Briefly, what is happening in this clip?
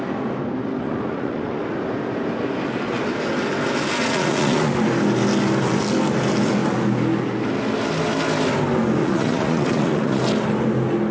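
Several Stadium Super Trucks' V8 engines racing at speed, their notes rising and falling as the trucks come past.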